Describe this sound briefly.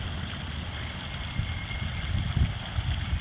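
Small outdoor fountain splashing steadily, its jets falling back into the basin, with wind rumbling unevenly on the microphone.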